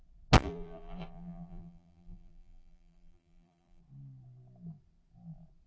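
A single shotgun shot from a 12-bore Yildiz side-by-side about half a second in, very loud and close, its report fading over the following second or two. A brief low human voice sound follows near the end.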